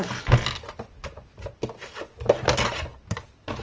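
Clear plastic cutting plates and an embossing folder being handled and laid on the platform of a Big Shot die-cutting machine: a run of light plastic clicks and knocks, with a heavier thump about half a second in.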